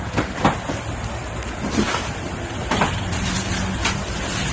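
Camera handling noise: a few light knocks and clicks as the camera is set back in place on its mount, over a steady background hiss.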